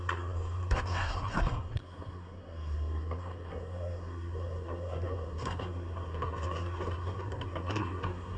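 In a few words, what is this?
excavator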